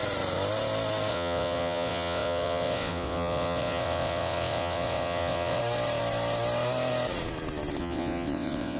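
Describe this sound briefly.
Two-stroke petrol engine of a handheld earth auger (Master MS-630) running hard as the auger bores into soil.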